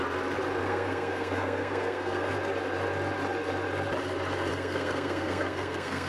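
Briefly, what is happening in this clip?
Concrete block-making machinery running with a steady mechanical rattle.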